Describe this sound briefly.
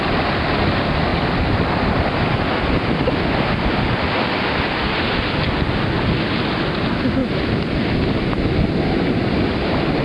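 Ocean surf breaking and washing up the beach, with wind buffeting the microphone as a steady rush.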